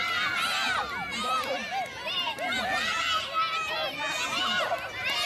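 A crowd of children shouting and cheering at once, many high voices overlapping without a break.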